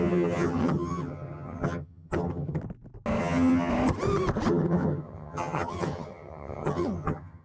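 Brushless motors and props of a five-inch FPV freestyle quadcopter whining, the pitch swooping up and down with the throttle. The sound drops away briefly about two seconds in and again near the end.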